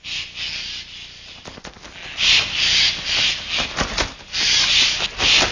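Crows cawing, a run of harsh repeated calls that grow more frequent through the second half, with a flurry of sharp clicks and knocks in the middle.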